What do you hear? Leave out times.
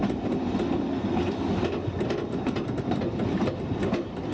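Narrow-gauge railway carriage running along 2 ft track, a steady rumble of wheels on rail with quick irregular clicks and clacks from the wheels over rail joints, heard from an open veranda on the moving carriage. The battery electric loco adds no engine sound.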